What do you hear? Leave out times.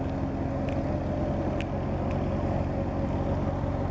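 A Massey Ferguson 240 tractor's diesel engine running steadily under load, driving a Super Kissan wheat thresher, a continuous even drone with the thresher's hum.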